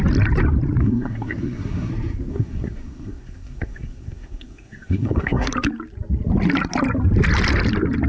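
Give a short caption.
A scuba diver's exhaled breath bubbling out of the regulator, heard underwater.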